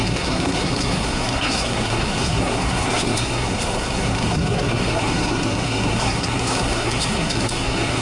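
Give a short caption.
Doosan DH55 mini excavator's diesel engine running steadily.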